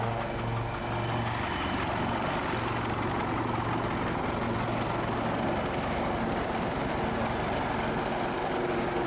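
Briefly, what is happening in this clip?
AgustaWestland AW159 Wildcat helicopters in flight: a steady, loud rotor and twin-turbine engine sound with a constant low hum, some of its tones drifting slowly in pitch as the helicopters move.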